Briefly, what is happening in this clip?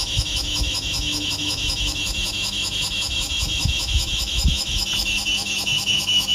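A steady chorus of chirping insects pulses evenly throughout.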